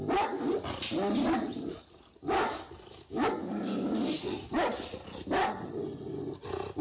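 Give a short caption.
A one-year-old Kangal dog barking deeply over and over, with growling between the barks. It is guarding against strangers it is unhappy about standing outside its enclosure.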